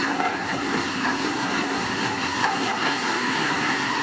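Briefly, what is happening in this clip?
Diesel engine of heavy earthmoving machinery running steadily and loudly.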